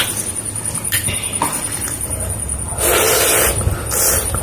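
Eating sounds of rice and curry mixed and eaten by hand from a steel plate: soft squishing with a few light ticks, then two louder hissing mouth sounds as a handful goes into the mouth. The first lasts most of a second, about three seconds in, and the second is shorter, just after four seconds.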